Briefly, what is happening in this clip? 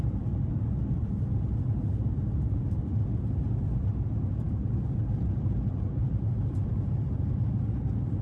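Steady, loud low rumble inside the cabin of an Airbus A350-1000 climbing out after takeoff: its Rolls-Royce Trent XWB-97 engines at climb thrust mixed with airflow noise, unchanging throughout.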